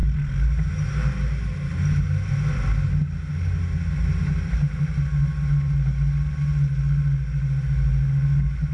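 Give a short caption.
A vehicle engine idling steadily.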